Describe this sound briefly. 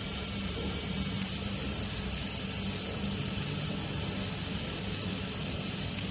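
Hextronik HXT900 micro servo running continuously, a steady whir of its small motor and plastic gear train with a fixed hum and a hiss above it.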